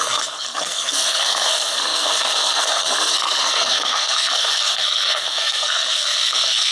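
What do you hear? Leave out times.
Raw chicken pieces sizzling in hot oil, a steady crackling hiss that grows gradually louder.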